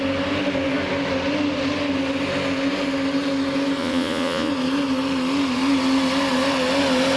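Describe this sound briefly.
Modified diesel pickup running flat out under heavy load as it drags a pulling sled.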